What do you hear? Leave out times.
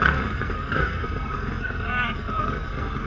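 Several motocross bike engines running on a start line.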